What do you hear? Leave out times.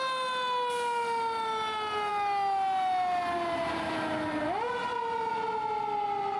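Fire engine's motor running and building up as it pulls out.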